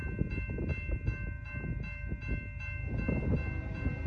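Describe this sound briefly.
BNSF doublestack intermodal freight train approaching in the distance.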